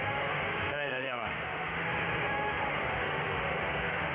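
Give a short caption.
Crowd hubbub at a busy fair: many voices talking at once, with no single voice standing out, over a steady low engine-like hum.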